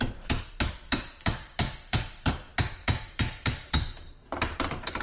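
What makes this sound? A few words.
hammering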